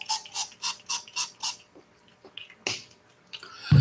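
Wristwatch reminder alarm beeping, about four short beeps a second, stopping a little under two seconds in. A faint click follows, and a throat-clear begins at the very end.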